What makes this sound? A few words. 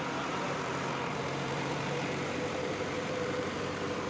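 engine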